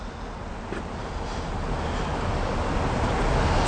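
Road noise of a vehicle approaching, growing steadily louder, with a single click about a second in.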